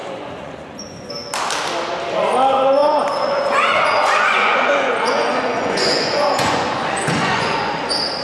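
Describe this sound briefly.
A basketball bounces and is dribbled on a gym floor, with sneakers squeaking and players and spectators shouting in a large, echoing gym.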